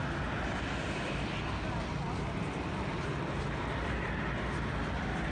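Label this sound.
aircraft noise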